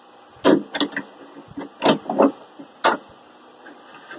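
Splash guard parts being handled and fitted onto a lapidary machine: about half a dozen sharp clicks and knocks over a few seconds.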